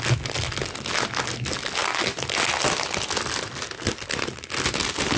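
Strip of small plastic packets of diamond-painting rhinestones crinkling and rustling as it is handled and unfolded, in irregular crackles.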